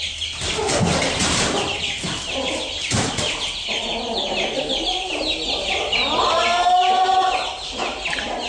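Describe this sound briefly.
Domestic hens clucking.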